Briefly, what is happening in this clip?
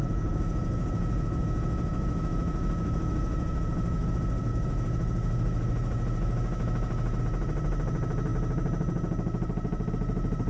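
Helicopter in flight, its main rotor making a rapid, even chop over a low drone, with a steady high whine from the drivetrain running throughout.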